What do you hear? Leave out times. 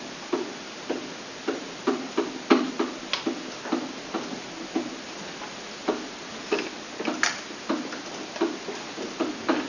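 A pen tapping and knocking on an interactive whiteboard's surface as words are handwritten.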